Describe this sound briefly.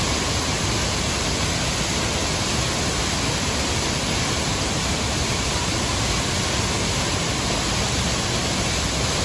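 Devi's Fall waterfall pouring into a narrow rock gorge: a loud, steady rush of falling water, heaviest in the low end.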